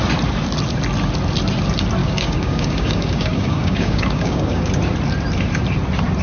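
Cats chewing raw fish, with wet, irregular chewing and small clicks over a steady background hiss.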